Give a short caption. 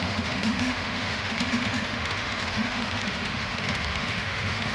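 Model railroad freight train rolling past close by: a steady rumble of metal wheels on the track, with scattered light clicks.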